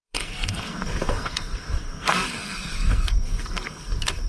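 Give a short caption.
Sounds aboard a fishing kayak on a river, picked up by a hat-mounted camera: water against the hull, with scattered clicks and several louder knocks and bumps from gear and rod handling. It opens with a brief silence.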